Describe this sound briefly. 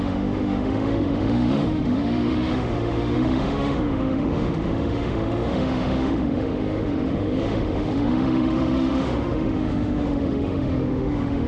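An engine running steadily at a fairly constant speed, its pitch wavering slightly up and down.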